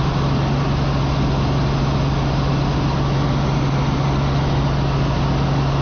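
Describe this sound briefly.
Helicopter in steady cruise heard from inside the cabin: a constant drone of engine and rotor with a strong, even low hum that does not change.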